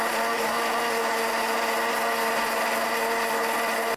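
Miyako electric blender with a plastic jar running steadily as it blends cucumber into juice; its motor holds an even pitch, then is switched off suddenly about four seconds in.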